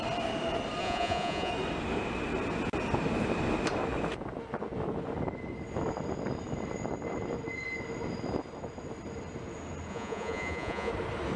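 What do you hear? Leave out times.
New York City Subway train running into an elevated station: a loud, steady rumble of steel wheels on rail.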